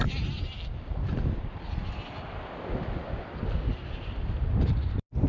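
Wind rumbling on the microphone over the wash of surf on a rock shelf, with a brief hiss in the first second; the sound drops out for an instant near the end.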